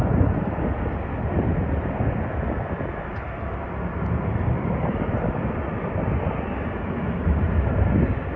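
Jet engines of a Southwest Airlines Boeing 737 rumbling as the airliner moves along the runway. The rumble is low and uneven and swells briefly near the end.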